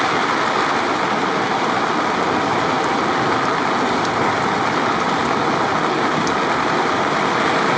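Steady rushing noise of rough sea and wind, even throughout.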